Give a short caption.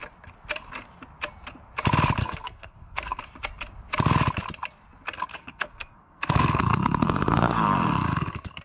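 Old David Bradley two-stroke chainsaw, long unused and fed a little poured-in fuel, being pull-started again and again.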